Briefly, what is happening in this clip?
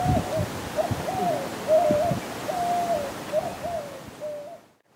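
A bird calling a run of about nine short, low, steady-pitched notes, with a few low thumps among them.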